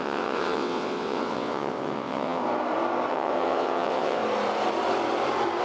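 Outlaw street stock dirt-track race car engines running steadily, the engine note rising and falling as the cars go around the oval.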